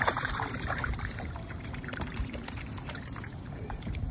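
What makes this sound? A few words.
water splashing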